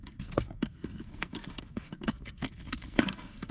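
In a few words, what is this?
cookware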